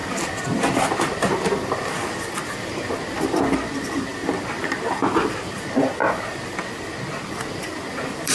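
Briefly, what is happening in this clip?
Scattered light clicks, taps and scrapes of a plastic key fob case being handled and separated into its halves.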